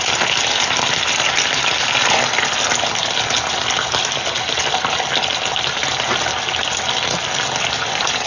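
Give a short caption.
Tomato sauce sizzling and spattering in hot oil in an electric skillet, a dense hiss full of small pops.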